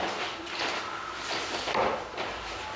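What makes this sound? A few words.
dartboard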